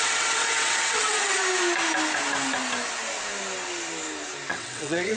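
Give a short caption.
Benchtop router table motor whining at high speed as a quarter-inch straight bit cuts a groove along a board, the pitch wavering slightly as the bit loads and unloads.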